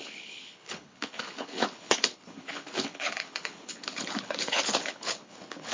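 Irregular small clicks and rustling, like handling and fabric noise close to the microphone, with a brief hissing rustle about five and a half seconds in.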